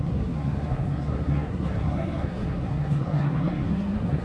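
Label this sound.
boat engine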